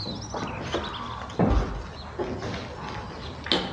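Footsteps and small knocks of people walking across a room, with a heavier thump about one and a half seconds in and another sharp knock near the end.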